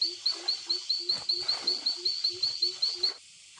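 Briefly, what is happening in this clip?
Clothes being hand-washed in a plastic basin of water, with splashing, wet rubbing and a low steady rush of water.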